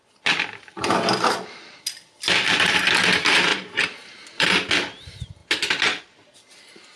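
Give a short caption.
Disassembled metal binocular parts (barrels, rings, eyepieces) being put into a plastic tray, clinking and knocking against each other and the tray in several short bursts with brief pauses between.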